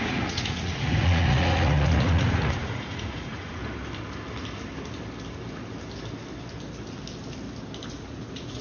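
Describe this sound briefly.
Rain falling on pavement: a steady patter with scattered single drop ticks.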